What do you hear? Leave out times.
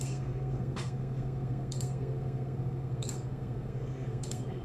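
A handful of faint, irregular clicks from a computer being worked while the teams are entered into an online randomizer, over a low steady hum.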